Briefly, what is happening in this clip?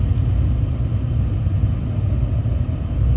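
Steady low rumble with a faint hiss over it, broken by a few faint ticks.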